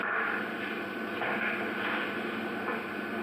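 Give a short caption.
A few irregular knocks and thuds.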